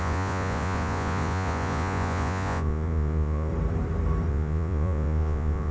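Airbus A320-200 passenger cabin in cruise: a steady, loud low drone. A hiss sets in just after the start and cuts off sharply a little under three seconds in.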